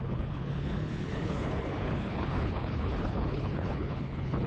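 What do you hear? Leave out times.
Motorcycle engine running while riding, under heavy wind noise on the microphone.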